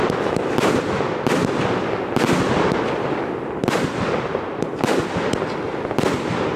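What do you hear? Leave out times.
Klasek Dum Bum Batterie, a 25-shot Czech F3 firework battery, firing a rapid run of loud bangs, each trailing off in echo.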